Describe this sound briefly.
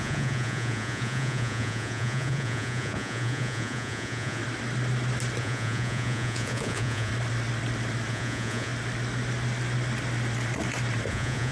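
Toyota FJ Cruiser's V6 engine crawling through a rocky creek crossing.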